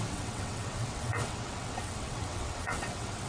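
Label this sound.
tongs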